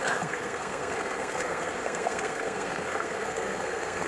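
Steady noise of running water, with one brief click about a quarter of a second in.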